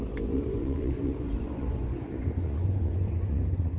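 Motor vehicle engine running steadily, its low drone growing stronger about two and a half seconds in, with a single sharp click about half a second in.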